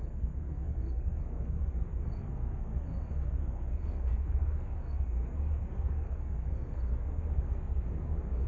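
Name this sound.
cricket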